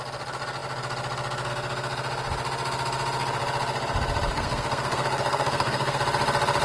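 Weeden 500 model vertical steam engine running on steam: a fast, even beat of puffs and clicks over a steady hiss, growing slightly louder throughout. It is running smoothly on its roughly guessed crank stroke.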